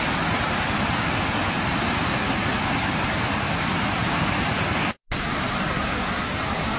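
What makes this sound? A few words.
floodwater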